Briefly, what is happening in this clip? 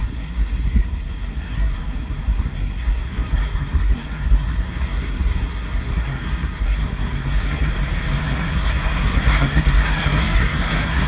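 Wind rumbling on the microphone of a camera carried downhill over packed snow, with the hiss of skis or a board sliding on the snow.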